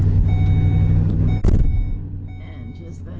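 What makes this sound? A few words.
van engine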